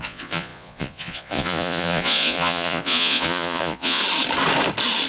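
Hand-pulled cord vegetable chopper whirring its blades through carrots and other vegetables in a plastic bowl. It makes repeated pull strokes about two a second, starting about one and a half seconds in after a few lighter clicks as it is handled.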